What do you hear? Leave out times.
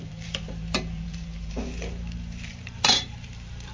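Egg fried rice sizzling in a pan as it is stirred, with a series of sharp knocks of the stirring utensil against the pan.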